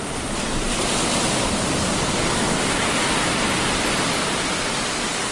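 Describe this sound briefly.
Ocean surf breaking on a sandy beach.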